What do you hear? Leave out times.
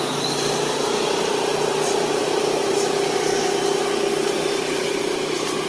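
Motor vehicle noise: a broad engine-and-road rumble that grows louder.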